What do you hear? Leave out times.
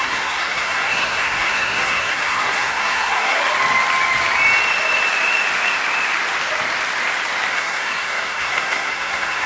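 Large audience applauding steadily in a concert hall.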